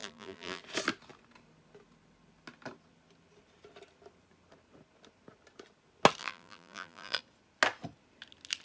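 A small metal trading-card tin and its packs being handled and opened: scattered clicks and crinkling, wrappers tearing, and sharp knocks about five and a half and seven and a half seconds in.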